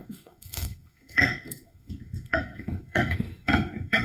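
Large kitchen knife cutting through a chicken sandwich, the blade knocking and clinking sharply against the hard surface beneath five times at slightly uneven intervals, each knock ringing briefly.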